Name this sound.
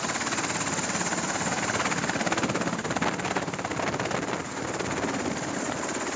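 aircraft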